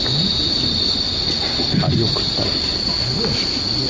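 Crickets trilling steadily on one unbroken high note, with low voices murmuring briefly about two seconds in and again near the end.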